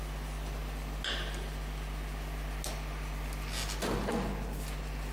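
A few sharp metallic clicks of an 8 mm Allen key against the steel clutch hub as the clutch screw is loosened, over a steady low machine hum.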